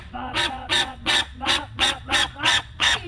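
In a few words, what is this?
flamingo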